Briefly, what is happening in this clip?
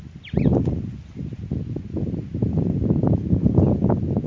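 Red-cowled cardinal singing: a run of short, quick chirping and whistled notes repeated through the whole stretch.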